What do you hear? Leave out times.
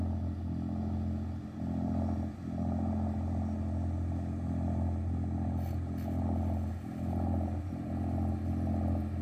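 Engine of a mock pirate ship boat running steadily as it approaches: a low, even hum with a regular pulsing beat, growing slightly louder.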